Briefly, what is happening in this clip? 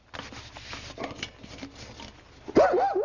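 Paste brush knocking and scrubbing against wooden boards, a few sharp knocks among quieter brushing.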